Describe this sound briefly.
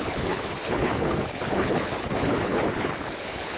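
Hurricane-force wind and heavy rain as a steady rushing, swelling in several gusts that buffet the microphone.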